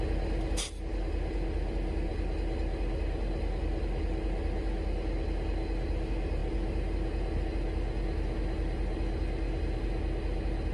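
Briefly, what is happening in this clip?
V/Line N-class diesel locomotive's EMD two-stroke V12 engine running steadily.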